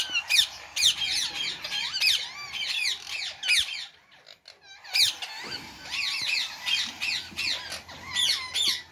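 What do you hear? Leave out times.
A flock of caged parrots chattering and squawking, with many quick overlapping chirps.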